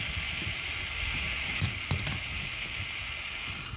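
K'nex coin pusher mechanism running steadily, with a sharp click a little under two seconds in and fainter clicks just after.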